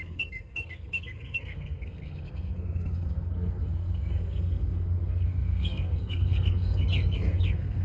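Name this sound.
bird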